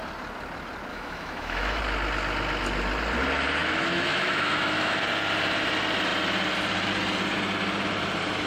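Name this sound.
train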